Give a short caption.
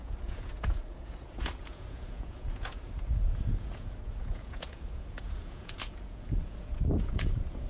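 Dry fallen twigs and branches snapping and cracking underfoot: a string of sharp cracks, several of them loud.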